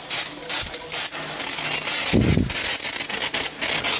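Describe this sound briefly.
Aerosol can of degreaser spraying in long hisses inside a gas grill, with a crackly, spitting edge to the spray.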